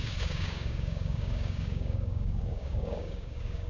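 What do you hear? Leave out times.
Wind buffeting the microphone in a steady low rumble.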